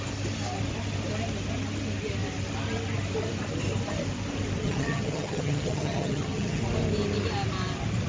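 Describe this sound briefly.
Busy restaurant ambience: indistinct voices of other diners over a steady low hum.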